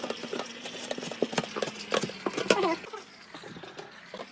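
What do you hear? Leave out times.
Kitchen knife cutting raw pork on a cutting board.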